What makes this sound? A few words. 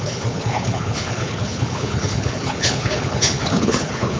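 bicycle parts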